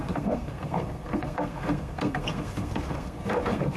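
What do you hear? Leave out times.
Screws being worked out of a scooter's plastic body panels by hand: irregular light clicks, taps and knocks of tool, screws and plastic.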